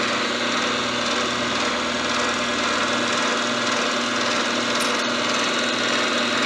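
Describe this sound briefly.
Vertical milling machine running with an end mill climb-cutting a long slot in a metal workpiece held in a vise: a steady, even machining whine of motor and cutter.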